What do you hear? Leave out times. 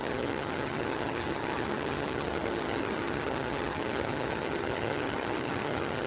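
Waterfall heard up close from below: falling water making a loud, steady, even rush that does not change.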